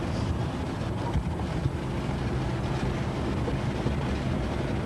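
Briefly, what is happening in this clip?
Car driving along a track, heard from inside the cabin: a steady low engine hum under road and tyre noise.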